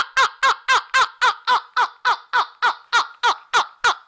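A man laughing hard in a long unbroken run of loud 'ha' bursts, about four a second, each falling slightly in pitch, slowing a little toward the end.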